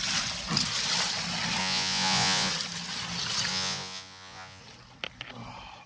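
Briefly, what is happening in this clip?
Ice-bath water splashing and streaming off a body as a man stands up out of the tub.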